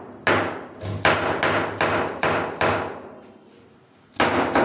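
Kitchen knife chopping cabbage on a plastic cutting board: sharp, even knocks of the blade striking the board, about two to three a second, with a pause of about a second in the middle.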